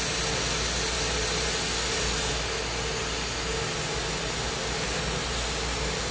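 Glassblowing bench torch burning, an even hiss of the flame with a steady hum underneath; the hiss drops slightly about two and a half seconds in.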